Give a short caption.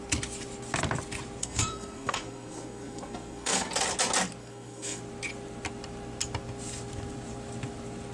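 Hands handling small plastic and metal parts and a screwdriver on a workbench: scattered clicks and knocks.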